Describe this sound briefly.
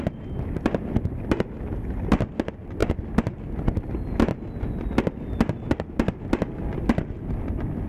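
Aerial firework shells bursting in a rapid finale barrage.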